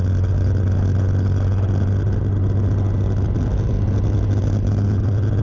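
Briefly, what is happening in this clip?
Motorcycle engine running steadily at highway speed with wind noise over the microphone.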